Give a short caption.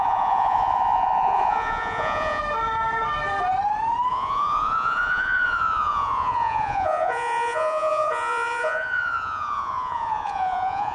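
Ambulance sirens from a convoy.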